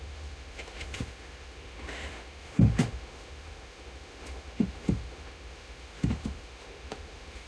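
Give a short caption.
Heavy blows of a splitting tool striking hardwood firewood: about eight sharp thunks at uneven intervals.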